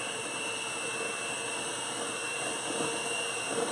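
Electric hand mixer running at a steady whir, its beaters whisking runny wet cake batter in a stainless steel bowl.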